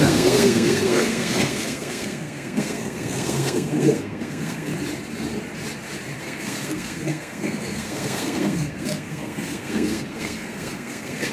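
Several 1:32-scale Slot.it slot cars racing laps on a routed track with copper rails: a continuous rasping, whirring noise of their small electric motors, gears and tyres, with voices over it.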